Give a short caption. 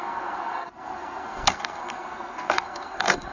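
Steady outdoor background noise of a built-up area, with several sharp knocks scattered through it.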